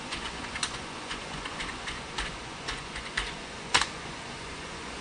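Typing on a computer keyboard: a run of irregular key clicks, then one louder key press about four seconds in that submits the search.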